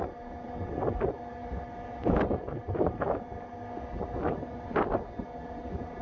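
Wind buffeting the microphone in irregular loud gusts on top of a Siemens SWT-2.3 wind turbine nacelle, over a steady machinery hum from the running turbine.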